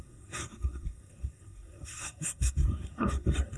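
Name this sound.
fork and scraper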